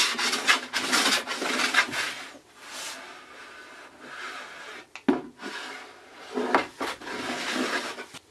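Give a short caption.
No. 4 hand plane smoothing a hardwood tabletop, its blade shaving the surface to flatten high spots.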